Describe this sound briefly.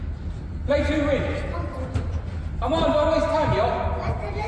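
Men's voices calling out in two short stretches, echoing in a large hall, over a steady low hum, with a couple of faint knocks.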